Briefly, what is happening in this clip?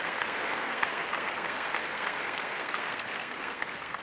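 Audience applause.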